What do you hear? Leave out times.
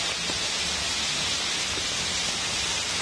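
Maltese ground fireworks set piece: many spinning firework wheels and fountains spraying sparks at once, making a loud, steady, dense hiss.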